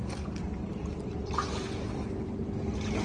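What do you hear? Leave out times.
Boat engine running with a steady low hum, with water trickling and splashing around it.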